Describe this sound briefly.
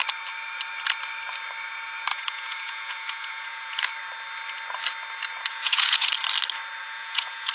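Praying mantis (Sphodromantis) chewing through a locust: faint, irregular crunching and crackling clicks.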